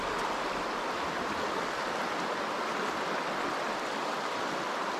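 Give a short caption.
Steady rushing of a shallow, rocky mountain river's riffles and pocket water.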